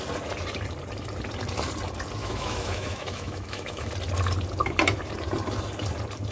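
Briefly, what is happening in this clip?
Egg and potato masala cooking in a steel pot, a steady liquid sizzle and simmer, with a few short scrapes and knocks of a silicone spatula stirring it.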